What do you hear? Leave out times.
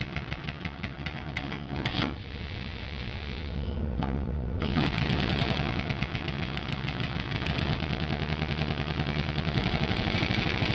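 A homemade six-cylinder compressed-air engine with cam-driven double valves: a few scattered clicks.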